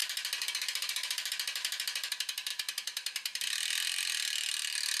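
Rapid, evenly spaced mechanical ratcheting clicks, more than ten a second, which give way to a steadier whirring hiss a little under three and a half seconds in.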